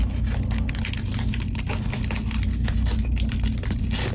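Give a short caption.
Foil Pokémon Battle Styles booster pack wrapper being torn open and crinkled by hand.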